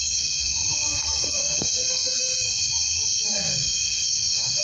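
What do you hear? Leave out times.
Steady chorus of night insects such as crickets, a continuous high-pitched trilling that holds unbroken throughout.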